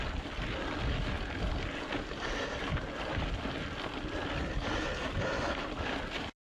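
Wind buffeting the microphone with a rough, steady rumble from a mountain-bike ride; the sound cuts off suddenly near the end.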